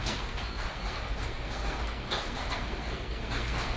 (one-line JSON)
{"title": "新樂集中商場, Yancheng Dist., Kaohsiung City - Old shopping street", "date": "2018-05-09 09:02:00", "description": "Walking in the alley, Old shopping street, Traffic sound, Rain sound", "latitude": "22.63", "longitude": "120.28", "altitude": "9", "timezone": "Asia/Taipei"}